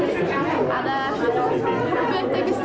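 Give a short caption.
Crowd chatter in a large hall: many people talking at once in a steady, unbroken murmur of overlapping voices.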